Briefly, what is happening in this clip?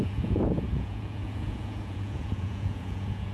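A motor vehicle's engine running steadily with a low, even hum.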